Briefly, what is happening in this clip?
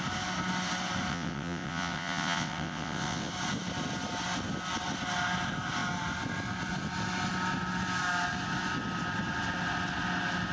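Massey Ferguson tractor and JF-Tuhti V125 forage harvester-wagon running steadily under load as the pickup gathers a grass swath and the chopper-blower throws the chopped grass into the wagon. It makes a steady engine drone with high whining tones from the machinery.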